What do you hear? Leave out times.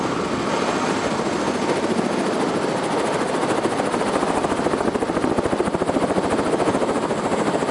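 Helicopter running on the ground at idle: a steady loud rush of engine and rotor with a thin constant whine.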